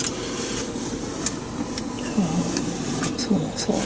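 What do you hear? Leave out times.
Steady low hum inside a car's cabin while stopped in traffic.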